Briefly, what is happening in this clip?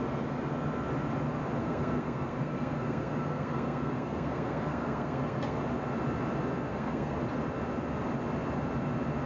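Steady cabin roar of an Airbus A321's jet engines and rushing air during the climb after takeoff, heard inside the cabin by the wing.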